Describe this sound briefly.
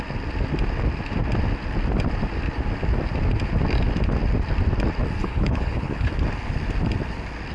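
Wind buffeting the microphone of a camera mounted on a road bike riding at speed in a race pack.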